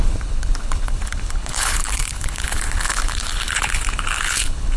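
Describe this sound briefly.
Close-miked crisp crackling and crinkling from shampoo liquid and foam being worked with a soft brush in a glass bowl.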